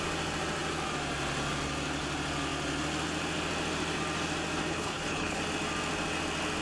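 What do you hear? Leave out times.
Diesel engine of a tipper dump truck running steadily while its hydraulic ram raises the loaded bed to tip out soil.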